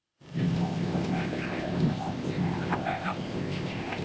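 People talking indistinctly over a steady low mechanical hum, starting a moment in after a brief silence.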